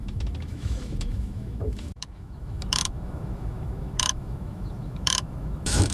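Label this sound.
fishing reel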